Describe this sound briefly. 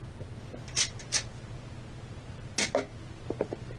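Chinese airsoft M9 pistol firing single shots, each a sharp snap, with lighter clicks in between. The four loudest snaps are spread out.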